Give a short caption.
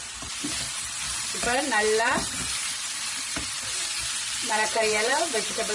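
Chopped vegetables sizzling in ghee in a metal pan, stirred with a spatula. The spatula scrapes through the pan in four strokes, with a few sharp taps against the pan.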